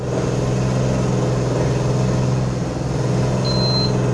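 Water boiling in a wok on an induction cooktop, heard as a steady low hum with a bubbling hiss over it. A short high beep sounds about three and a half seconds in.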